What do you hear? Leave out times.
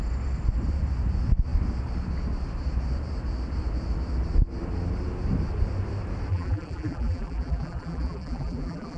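Wind buffeting a handheld camera's microphone outdoors.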